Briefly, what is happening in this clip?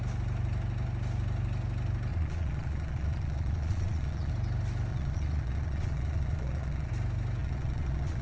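Aquatic weed harvester's engine running steadily at an even speed, a constant low hum with no change in pitch.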